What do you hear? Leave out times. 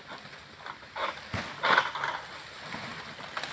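A long-pole harvesting sickle cutting into oil palm fronds: a series of irregular crunching, rustling strokes.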